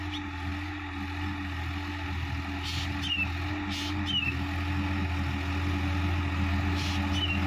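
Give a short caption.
Sonalika DI-50 RX tractor's diesel engine running steadily while tilling, growing louder as it comes closer. Over it a bird calls again and again.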